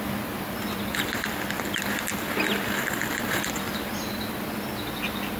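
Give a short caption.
Hatching chick pecking at its cracked eggshell from inside.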